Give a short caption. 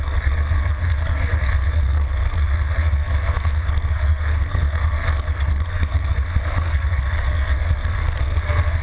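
Wind rushing over a handlebar-mounted camera's microphone on a road bike descending at high speed: a steady low rumble that never lets up.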